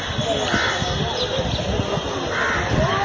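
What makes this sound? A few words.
crow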